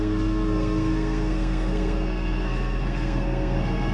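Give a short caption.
Semi truck's diesel engine idling steadily, a low, even hum that holds the same speed throughout.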